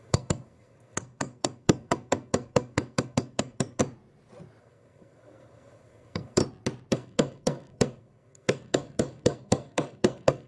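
Claw hammer tapping on a steel socket to drive a new dust seal onto a motorcycle shock's seal head: quick, light, even taps about five a second, in three runs with short pauses.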